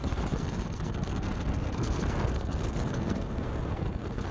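Heavy wind buffeting on the microphone over a BMW F10 535i's turbocharged straight-six engine and tyres as the car drives an autocross course, a steady loud rushing without clear engine tones.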